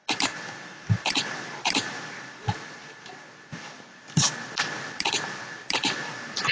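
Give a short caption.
Computer mouse clicks and keyboard keystrokes, about fifteen sharp separate clicks at an irregular pace.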